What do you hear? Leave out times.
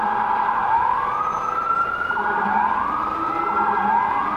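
Emergency vehicle siren in city street traffic.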